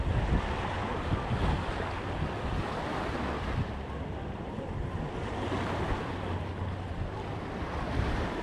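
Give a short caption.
Small waves washing onto a sandy shore, mixed with wind noise on the microphone.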